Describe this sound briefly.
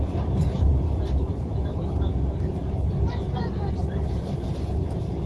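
Passenger train running, heard from inside the carriage: a steady low rumble of wheels on the track.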